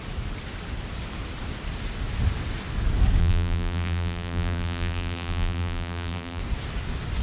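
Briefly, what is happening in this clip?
Outdoor ambience of wind on the microphone.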